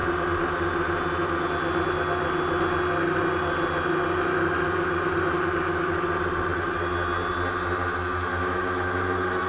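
DJI Phantom quadcopter's electric motors and propellers buzzing steadily in flight, heard from the on-board GoPro, a held whine of several fixed tones over rushing air noise.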